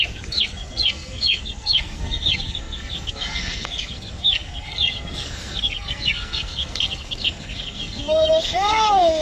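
Baby chicks peeping: a steady stream of short, high, falling peeps, several a second. Near the end a lower, drawn-out voice rises and falls over the peeping.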